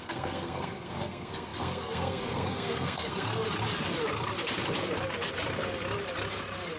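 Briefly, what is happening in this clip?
JCB backhoe loader's diesel engine running under working load, rising in two long loud spells and dropping back toward idle in between.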